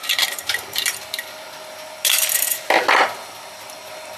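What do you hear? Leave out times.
Pliers clicking and scraping on the metal frame of a Ranco K59 fridge thermostat as it is pried apart: scattered sharp metallic clicks and clinks.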